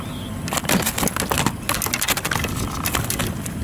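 Irregular sharp clicks, knocks and rustling as a freshly caught fish is handled and unhooked over a mesh landing net on the bank. The clicks come thickest from about one to two and a half seconds in, with a sharper knock at the end.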